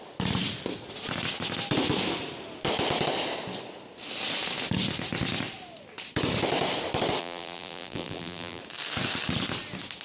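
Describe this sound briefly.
Fireworks display at close range: a rapid, irregular series of loud bangs from aerial shells bursting overhead, with crackling between them.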